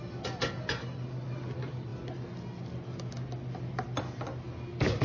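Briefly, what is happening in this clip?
Espresso machine humming steadily while a barista handles cups and a stainless-steel milk jug on the drip tray.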